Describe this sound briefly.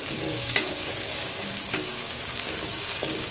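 Sliced onions sizzling and frying in hot oil in a wok, with a spatula stirring and scraping against the pan.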